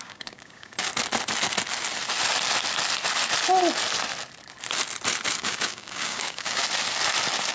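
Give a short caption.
Crinkling of a baby's soft cloth book as the infant grabs and handles it, in irregular bursts.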